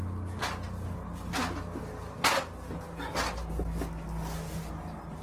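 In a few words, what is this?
footsteps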